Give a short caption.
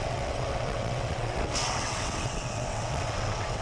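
2005 Subaru WRX wagon's turbocharged flat-four running at moderate track speed under a heavy, steady rumble.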